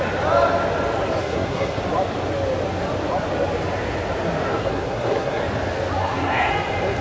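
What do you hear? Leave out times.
Ambience of a large indoor arena.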